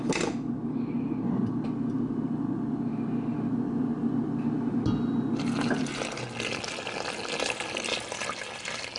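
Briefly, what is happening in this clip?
Water poured from a pitcher into a bowl of flour.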